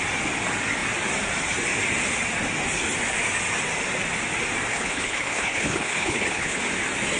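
Mountain stream and small waterfall cascades rushing steadily over rocks.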